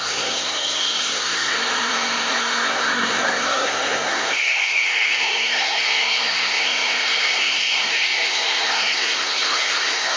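Corded electric drill spinning up and running steadily as a wide bit bores a finger hole into an oak board. The motor's pitch rises as it starts, and the tone shifts a little about halfway through.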